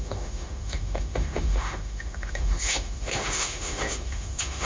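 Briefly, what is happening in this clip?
Pokémon trading cards being handled and shuffled in the hands: faint slides and flicks of card stock.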